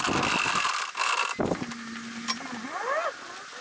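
A wheeled wooden workshop trolley rolling over a concrete floor with a low rumble, then a sharp knock as it stops, followed by a few short rising squeaks.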